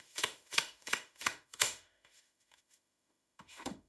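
A deck of tarot cards being shuffled by hand: about six sharp card slaps in the first two seconds, roughly three a second, then a pause and one more slap near the end as a card goes down on the table.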